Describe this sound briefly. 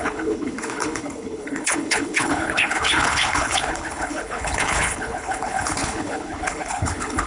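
A large flock of Gulgasht pigeons cooing together in a steady murmur. Scattered sharp clicks run through it.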